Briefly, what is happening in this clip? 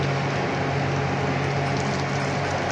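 Electrical discharge machine running: a steady low hum under a constant hiss.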